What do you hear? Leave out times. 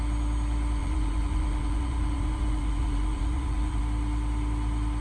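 Flatbed tow truck's engine idling steadily, with a low, even hum.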